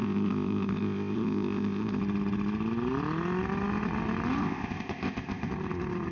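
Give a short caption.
Johnson 140 hp V4 two-stroke outboard, cowling off and running out of the water on a flushing hose, idling steadily.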